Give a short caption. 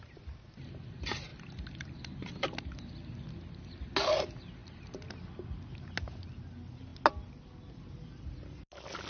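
Metal ladle knocking and scraping against a large metal wok while chicken legs are turned in sauce.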